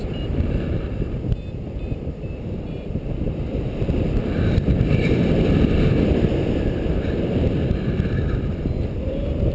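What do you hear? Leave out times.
Wind rushing over the camera microphone of a paraglider in flight: a steady, low buffeting that swells and eases.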